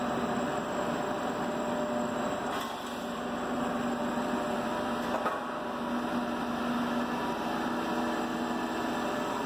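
Forklift running its hydraulics to rotate a tyre-handling clamp attachment: a steady mechanical hum with a few light knocks.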